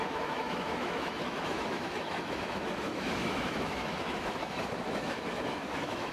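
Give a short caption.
Horn of a BNSF freight locomotive sounding as the train approaches.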